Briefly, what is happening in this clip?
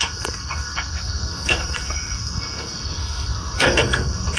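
Metal barbecue skewers clinking against a small portable charcoal grill as they are laid across it: about eight sharp clicks at uneven intervals. A steady high insect chorus runs underneath.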